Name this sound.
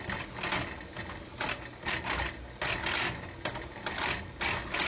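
box grater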